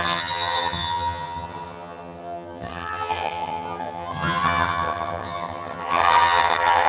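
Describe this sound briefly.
Indoor volleyball rally on a hardwood gym court: sharp hits of the ball, shoe squeaks on the floor, and players' and spectators' voices, all echoing in the hall.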